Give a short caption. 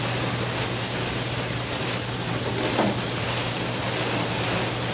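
Pencil painting machine running: a steady low hum under a constant hiss, with a few faint ticks.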